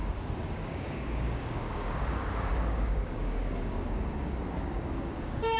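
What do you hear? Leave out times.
Steady street traffic rumble from passing cars.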